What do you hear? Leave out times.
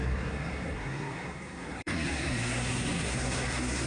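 A motor vehicle engine running steadily with a low hum, heard amid outdoor street noise.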